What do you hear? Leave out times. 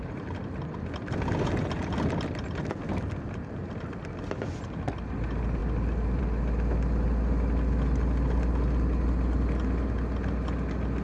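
Car travelling at motorway speed.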